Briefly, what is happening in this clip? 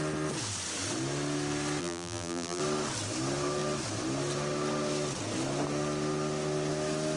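Speedboat engine running hard.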